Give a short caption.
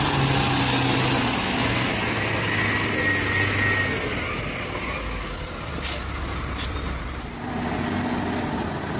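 Heavy diesel truck engines labouring under load through deep mud, the revs rising and falling.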